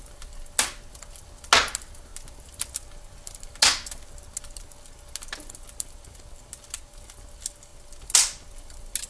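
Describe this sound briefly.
Douglas fir logs burning in a fireplace, crackling with sharp, irregular pops over a low hiss of flame.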